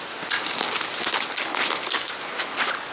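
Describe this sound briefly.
A hairless kitten's claws scratching and kicking at denim jeans and bedding.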